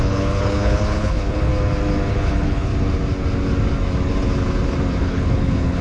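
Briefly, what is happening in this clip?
Husqvarna WRE 125 two-stroke single-cylinder enduro engine under way.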